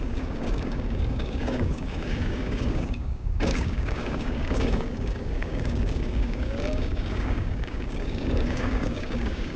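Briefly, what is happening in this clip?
Specialized StumpJumper mountain bike being ridden on a dirt trail, heard from a camera riding along: a loud, steady, low rumble with constant small rattles and clicks.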